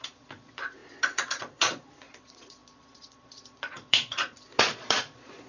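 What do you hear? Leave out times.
Scattered light metallic clicks and knocks of work at the stopped lathe.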